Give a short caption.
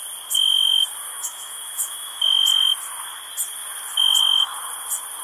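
Crickets chirping at night.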